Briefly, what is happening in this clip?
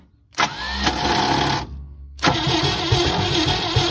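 1971 International truck's six-cylinder engine cranked over by its starter in four bursts, the last the longest, without firing, for a compression test on cylinder number two. That cylinder reaches only about 40 psi: low compression.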